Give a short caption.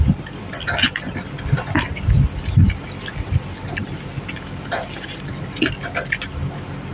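Raccoons and a coati eating watermelon chunks from a plastic tray: faint, scattered wet chewing and small clicks.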